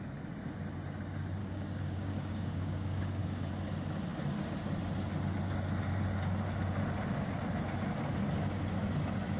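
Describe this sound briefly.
Kubota rice combine harvester running steadily under load while cutting and threshing rice. Its diesel engine drones with a high steady whine from the machinery on top.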